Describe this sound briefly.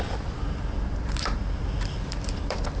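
Laminated picture cards being handled and pressed onto a whiteboard: scattered light taps, clicks and rustles, a few at a time, over a steady low hum.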